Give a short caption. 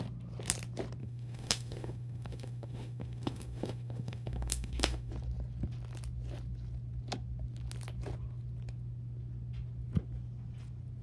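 Light blue slime squeezed and pulled apart by hand, giving irregular sharp crackles and pops.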